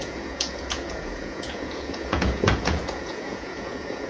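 Spatula stirring a wide pan of tomato sauce, with light scrapes and scattered soft clicks against the pan and a few louder knocks about halfway through.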